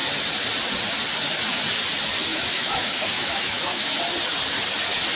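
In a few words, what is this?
waterfall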